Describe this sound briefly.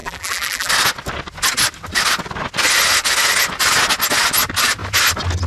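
Rough scraping and rasping in many short, irregular strokes with brief pauses between them.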